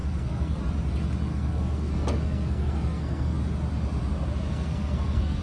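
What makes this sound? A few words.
rumble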